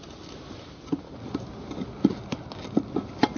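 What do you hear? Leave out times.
Steel tyre levers and pry bars working at a rusted tyre bead on a steel tractor wheel rim: scattered metal scrapes, clicks and taps as the bead is pried from the rim and starts to come loose.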